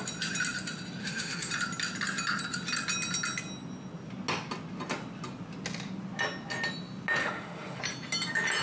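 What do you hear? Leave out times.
Small stainless steel toy pots, lids and bowls clinking and clattering as they are picked up and set down, in irregular knocks.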